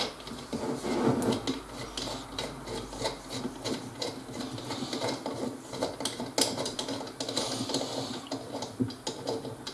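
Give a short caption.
A steel bolt with a washer being unscrewed by hand from a threaded insert (Rampa-Muffe) set in a wooden board: faint, irregular scraping of the threads and washer, with many small clicks.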